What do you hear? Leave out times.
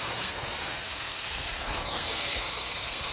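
Steady hiss of water spraying onto a car's painted door panels and splashing off.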